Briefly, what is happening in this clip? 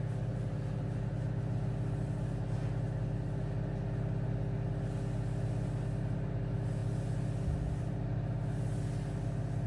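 Steady low drone of the concrete-pumping machinery running, carrying on evenly throughout.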